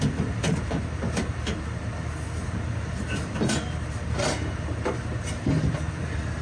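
Sheet-metal floor plate knocking and scraping against a car's cut-open steel floor pan as it is handled and test-fitted: a series of sharp, irregularly spaced clanks over a steady low hum.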